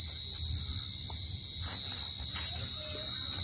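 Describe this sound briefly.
Field cricket calling close by.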